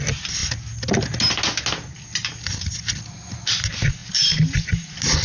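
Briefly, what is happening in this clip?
Hand tools on the bottom bolt of a rear shock absorber: a wrench and a hammer working against the suspension, giving irregular metal clinks and knocks.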